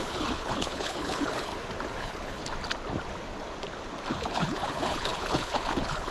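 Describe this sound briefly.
Shallow creek water running over rocks, with irregular small splashes.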